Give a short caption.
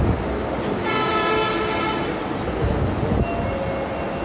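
Two long, steady-pitched horn blasts.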